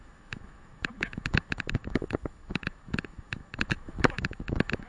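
Rapid, irregular clicks and knocks from about a second in: a dog-pulled rig and its mounted camera rattling and jolting over a rough dirt track.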